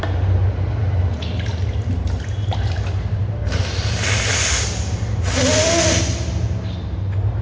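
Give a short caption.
Water being vomited back up and splashing down during Kunjal Kriya, the yogic water-cleansing practice.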